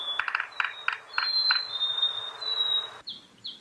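A bird field recording played back: a sparrow's high, clear whistled notes, held level one after another, over a run of quick, uneven taps in the first two seconds that come further apart as they go. About three seconds in, the recording's background hiss drops away, leaving a few short chirps.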